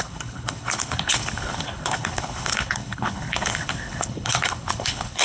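Clear plastic die packaging sleeve crinkling and crackling as hands handle and open it, a string of irregular small crackles.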